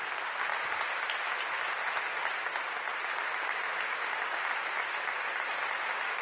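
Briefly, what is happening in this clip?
A large audience applauding: dense, continuous clapping from hundreds of hands that holds steady without a break.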